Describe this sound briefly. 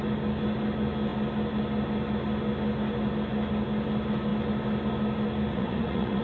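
Steady background hum with one constant low tone over an even hiss, like a fan or other appliance running.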